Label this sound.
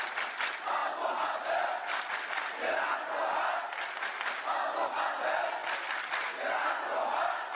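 crowd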